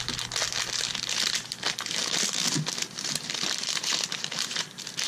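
White cotton gloves rustling against a plastic 4-colour ballpoint multi pen as it is handled, with many small plastic clicks and scrapes while the barrel and grip section are fitted together.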